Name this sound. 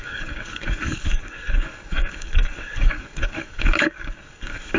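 footsteps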